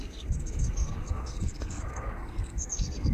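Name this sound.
birds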